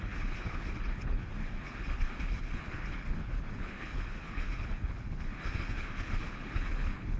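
Wind buffeting the microphone of a rider-worn camera at a cross-country gallop: a steady, heavy low rumble with an airy hiss above it.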